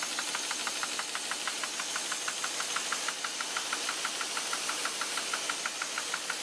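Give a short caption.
Curtius envelope-making machine with an RA-WA feeder running, a fast, even mechanical clatter over a steady hum and a faint high whine.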